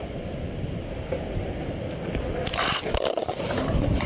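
A steady low rumble on a GoPro lying on the pavement. About two and a half seconds in come loud clunks and scraping as the camera in its housing is grabbed and handled, with a few more knocks near the end.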